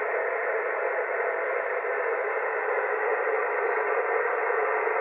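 Yaesu FT-450 HF transceiver receiving in upper sideband, its speaker giving a steady hiss of band noise and static squeezed into a narrow voice-width passband.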